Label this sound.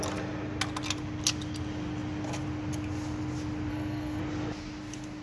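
socket wrench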